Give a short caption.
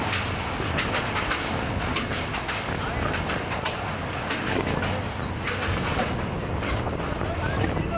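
Passenger train running across a steel truss railway bridge: a steady rumble of the carriage with wheels clattering over the rail joints, heard from an open carriage door.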